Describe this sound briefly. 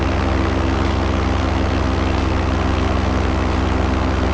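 Paramotor's engine running at steady cruise power, driving its repaired carbon-fiber propeller, with an even drone that holds one pitch.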